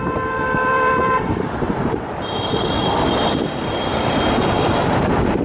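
Road traffic with vehicle horns sounding over it: one horn held for about two seconds at the start, then a second, higher-pitched horn from about two and a half seconds in for about two and a half seconds.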